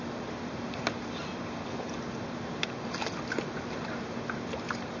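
Spade digging into soil: a few scattered short scrapes and clicks as the blade cuts in, over a steady low hum and hiss.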